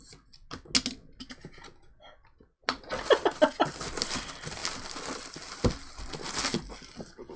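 A utility knife slitting the plastic shrink wrap on a trading-card box, a few light clicks and scratches. From about two and a half seconds in, the wrap is torn and crinkled off by hand in a dense crackle that stops just before the end.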